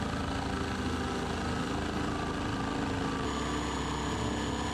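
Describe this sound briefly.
Cordless Milwaukee M18 FUEL jigsaw running steadily as it cuts through a wooden board.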